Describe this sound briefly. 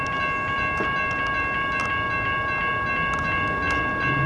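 Railroad crossing warning bells ringing continuously as the signals activate, several bells sounding together in a steady ring.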